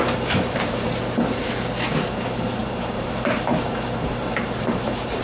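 Light clicks and taps of a metal measuring spoon against a baking powder container and the mixing bowls as teaspoons of baking powder are scooped out. About seven scattered clicks over a faint low hum.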